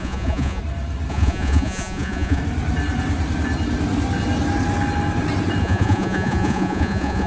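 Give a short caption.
CSX GP38-3 diesel locomotive, with its 16-cylinder EMD engine, rumbling heavily as it rolls slowly past at close range.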